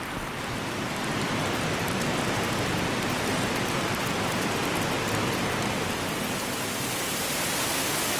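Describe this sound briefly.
Waterfall pouring down inside a cave.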